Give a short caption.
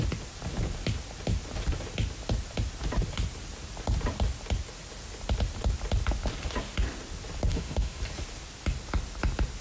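Stylus tip tapping and ticking on a tablet's glass screen during handwriting: a faint, irregular run of light clicks.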